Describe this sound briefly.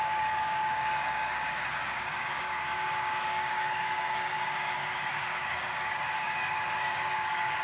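Sound-equipped HO-scale model diesel locomotives running, their LokSound decoders playing a diesel engine's steady drone over the rolling of model coal hoppers on the track.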